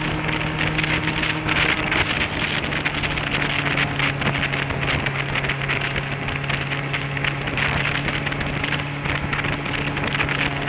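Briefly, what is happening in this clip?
Honda CBF600S inline-four motorcycle engine running at steady cruising revs, with heavy wind rush on the bike-mounted microphone.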